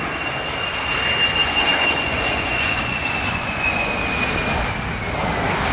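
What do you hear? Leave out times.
Boeing 737-300 jet airliner with CFM56-3 turbofan engines passing close on landing approach.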